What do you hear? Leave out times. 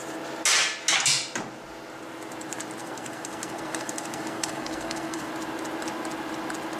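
Small motor of a bowstring serving machine running steadily while serving thread is wound onto the string.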